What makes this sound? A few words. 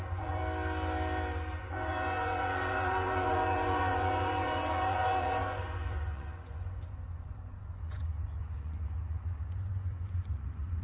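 train horn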